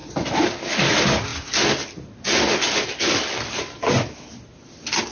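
Tissue paper and a cardboard shoe box being handled: a run of short rustles and crinkles.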